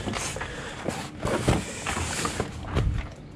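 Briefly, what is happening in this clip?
Irregular knocks, thuds and rustling as boxes and papers are handled and moved about.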